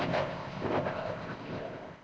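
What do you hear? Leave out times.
Jet aircraft engine noise.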